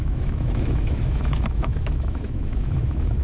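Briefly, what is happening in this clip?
Off-road vehicle driving on a sandy, gravelly dirt track: a steady low rumble of engine and tyres, with scattered small knocks and rattles.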